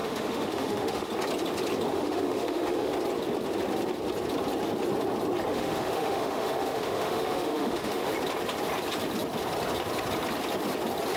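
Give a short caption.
Two-foot-gauge steam locomotive No. 10 running along the track, heard close up from the front of the engine.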